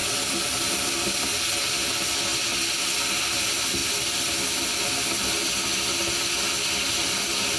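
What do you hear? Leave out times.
Oxy-fuel cutting torch cutting through the wall of a 4-inch steel pipe: a steady hiss from the flame and cutting jet.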